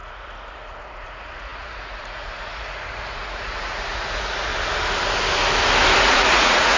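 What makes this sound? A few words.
freight train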